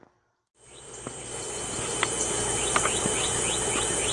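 Outdoor insect chorus fading in after a brief silence about half a second in: a steady high-pitched insect drone with a quick, regular run of short rising chirps, about three a second.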